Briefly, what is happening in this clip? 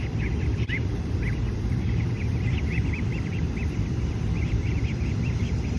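Muscovy ducklings peeping.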